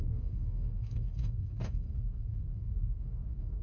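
Car cabin sound while driving: steady low engine and road rumble, with a few short light clicks about one to two seconds in.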